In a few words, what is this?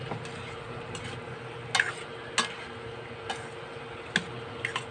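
spoon stirring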